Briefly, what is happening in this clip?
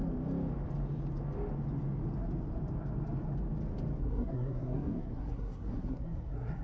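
A car's engine, heard from inside the cabin, being driven hard through an autocross course. The engine rises in pitch under acceleration several times and drops back between, over a constant low drone and road noise.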